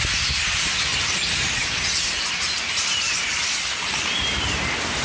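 A large flock of birds calling together overhead: a dense, steady wash of many overlapping calls with a few clearer chirps and whistles standing out. A few low bumps sound right at the start.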